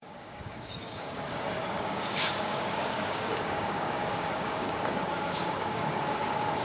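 A bus engine running steadily, with a high squeal in the first couple of seconds and short air-brake hisses about two and a half seconds in and twice more later.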